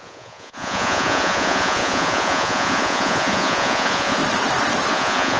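Rushing water of a stream or waterfall, a loud steady rush that cuts in suddenly about half a second in.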